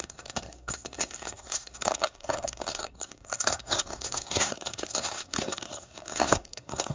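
Foil trading-card pack being torn open by hand: the metallic wrapper crinkles and tears in a stream of irregular crackles.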